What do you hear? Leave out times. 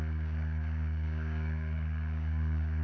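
Pressure washer running steadily under load, a constant motor hum with the hiss of the water jet from the lance spraying onto the car's panels.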